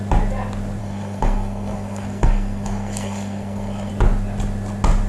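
Dough being kneaded by hand in a plastic tray: five dull thumps about a second apart as the dough is pressed and pushed against the tray, over a steady low hum.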